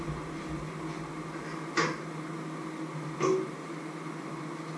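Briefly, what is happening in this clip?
Pots and kitchenware being handled: five or six sharp knocks and clinks.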